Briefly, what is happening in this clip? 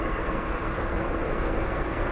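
Wind rushing over the microphone on a moving electric motorbike, with the motor's steady whine running underneath.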